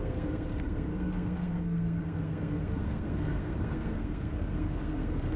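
Cabin noise inside a Scania N250UD double-decker bus under way: the air-conditioning unit hums steadily over the engine and road noise. A low steady tone comes in about a second in and fades out a second or so later.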